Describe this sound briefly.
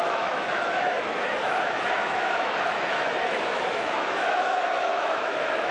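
Football stadium crowd: a steady mass of voices, with fans chanting in long held notes.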